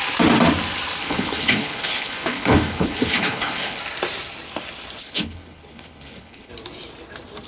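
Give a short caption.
Pork and green peppers sizzling in a frying pan while being stirred with chopsticks, with sharp knocks of the utensils against the pan.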